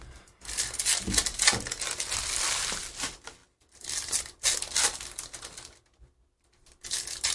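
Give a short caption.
Trading-card pack wrappers being torn open and crinkled by hand, in about six separate bursts of ripping and rustling with short pauses between.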